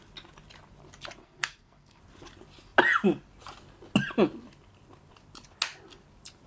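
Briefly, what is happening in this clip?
Eating at a table: scattered clicks of a spoon and fork on plates, with chewing.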